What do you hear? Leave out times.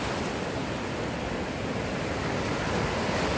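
Ocean surf breaking on a beach.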